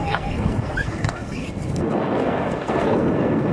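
Wind blowing on the microphone, building to a loud, steady rush about halfway in. Players' shouts ring out across the field in the first second or so.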